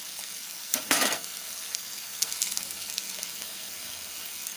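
Chicken pieces sizzling steadily in hot oil in a nonstick pan. About a second in comes a brief, louder splash of sizzle as the green chilli-coriander paste lands in the oil.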